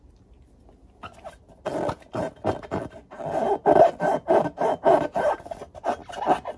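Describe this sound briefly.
Hands rubbing and squeezing filled latex balloons.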